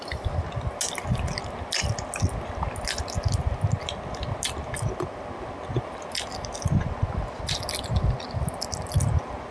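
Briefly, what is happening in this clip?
Close-miked mouth sounds of a person biting and chewing mutton paya, goat trotter pieces in curry eaten by hand and sucked off the bone: wet chewing with many irregular sharp clicks.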